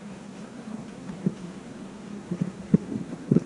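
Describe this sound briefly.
Kitten grooming itself close to the microphone: faint, irregular soft knocks and ticks of licking and nibbling at its fur.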